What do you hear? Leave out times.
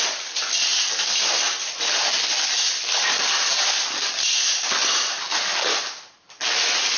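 Clear plastic wrapping crinkling and rustling almost without a break as plastic-wrapped shelf parts are handled and pulled about.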